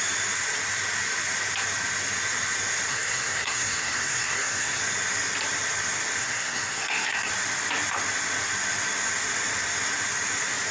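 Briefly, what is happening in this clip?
A faint steady hiss, with a few soft taps and rustles from hands folding thin yufka pastry sheets on a wooden board.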